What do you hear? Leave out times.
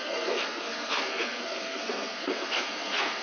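Abrasive sanding belt being handled and fitted onto a grinding machine's rollers: irregular sharp taps and scrapes of the belt and hands against the sheet-metal cabinet, over a steady mechanical hiss.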